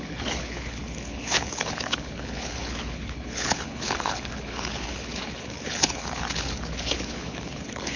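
Cloud slime being stretched and folded by gloved hands, giving soft squishes with irregular sticky pops and crackles as it pulls apart.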